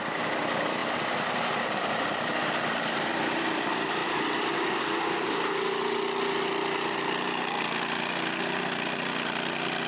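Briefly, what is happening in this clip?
Engines of 6x6 amphibious ATVs running as the skid-steer machines drive through soft mud.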